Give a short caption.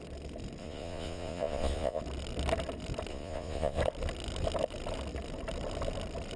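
Libre Vmax kite buggy running fast over firm beach sand: a steady low rumble from its wide balloon tyres and wind on the mounted microphone, with irregular sharp knocks and rattles from the frame.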